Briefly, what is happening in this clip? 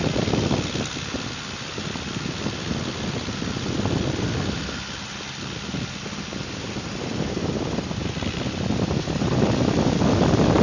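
De Havilland Tiger Moth biplane in flight, heard from the open cockpit: its four-cylinder Gipsy Major engine and propeller run steadily under rushing wind.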